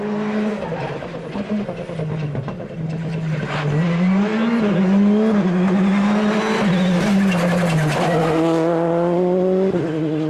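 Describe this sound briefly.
Rally car engine running hard through a bend, its revs rising and falling with throttle and gear changes.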